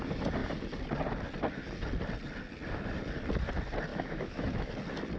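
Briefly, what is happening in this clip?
Mountain bike running down a dirt singletrack: wind rushing over the microphone, tyres rolling on dirt, and frequent small knocks and rattles from the bike over bumps.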